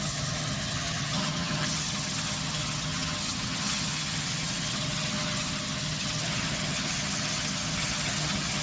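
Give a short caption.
A steady low kitchen hum with food cooking on a flat-top griddle.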